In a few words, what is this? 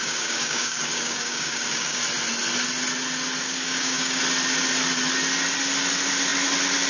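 mixer grinder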